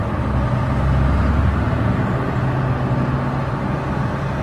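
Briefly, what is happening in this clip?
A convoy of large farm tractors driving past on a road, their diesel engines giving a steady low drone.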